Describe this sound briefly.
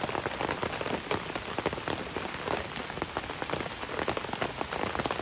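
Medium rain falling on a fly tarp over a tent: a steady, dense patter of many separate drops hitting the fabric.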